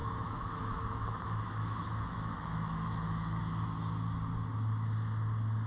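A steady engine-like drone, its low hum growing stronger about two and a half seconds in.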